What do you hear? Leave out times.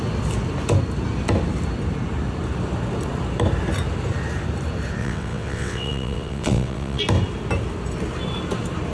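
A heavy fish-cutting knife chopping through a whole fish into steaks on a wooden log chopping block.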